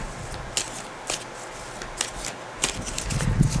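A tarot deck being shuffled by hand: a quiet run of soft, irregular card clicks.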